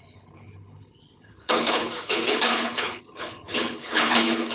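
Gas stove burner part twisted and worked by hand through a cloth, metal grating on metal. A run of about five loud grating strokes starts about one and a half seconds in.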